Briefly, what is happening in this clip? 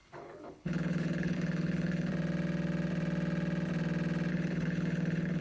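Jura E8 super-automatic espresso machine brewing an espresso doppio: the pump hums steadily as coffee runs into the glass.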